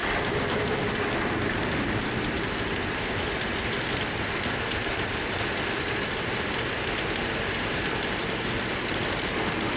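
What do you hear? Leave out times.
Submerged arc welding running: a steady crackling hiss, broken by a few louder noisy swells and sharp knocks.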